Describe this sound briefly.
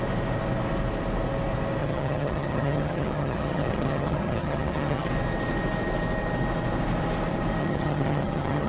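Helicopter turbine engine and rotor running steadily, heard from inside the cabin, a loud even rush with steady whining tones, as the helicopter lifts off and flies out low over the water.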